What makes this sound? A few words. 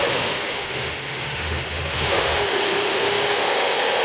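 jigsaw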